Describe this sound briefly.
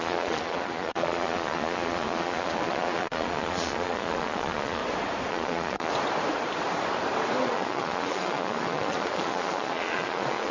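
Fast-flowing river rushing over rocks, a steady rush of water.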